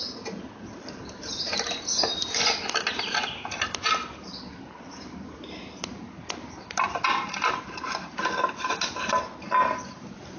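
Timing gear cover being pried off a Ford 300 inline-six block with a screwdriver: metal scraping, then a series of sharp metallic clinks and clanks as the cover comes loose, the loudest near the end.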